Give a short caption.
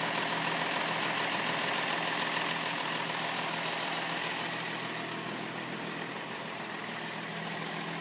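1991 International 4800 truck engine idling steadily, heard close up, a little over a minute after a cold start.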